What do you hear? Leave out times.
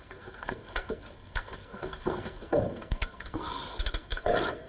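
Irregular metallic clinks and knocks as a Chevrolet Traverse's rear catalytic converter and exhaust pipe are worked loose by hand, metal knocking on metal, in clusters with short pauses.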